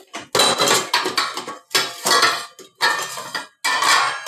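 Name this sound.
kitchenware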